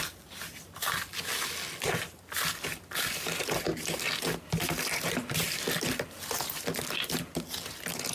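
Hands working a purple slime with a dried, crusted top: irregular crackling and crunching as the crust breaks, with sticky tearing sounds as the slime is pulled and kneaded.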